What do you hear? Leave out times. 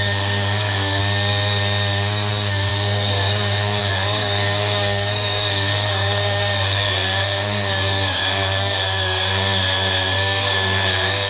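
Small engine of a CY80 foldable mini tiller running steadily at working throttle while its ridger cuts a furrow through soil, the pitch wavering slightly as the load changes.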